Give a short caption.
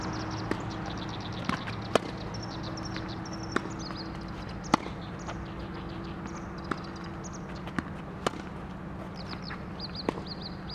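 Tennis balls struck by rackets and bouncing on an outdoor hard court.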